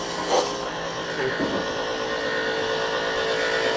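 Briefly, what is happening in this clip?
Footsteps on pavement with scattered light clicks.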